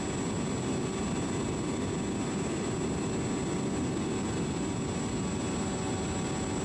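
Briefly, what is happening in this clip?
Motor and propeller of an RC model airplane running steadily in flight, recorded from its nose-mounted camera, with a dense rushing of wind over the camera.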